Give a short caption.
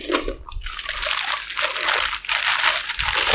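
Thin plastic packaging crinkling and rustling in two long stretches as it is pulled off a wet grinder's drum and lid.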